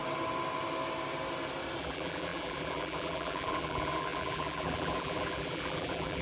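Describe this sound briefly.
Baker Model 3650E band sawmill running, its band blade sawing lengthwise through a green log as the head travels along it. A steady mechanical noise with held tones, broken by a few sharp clicks.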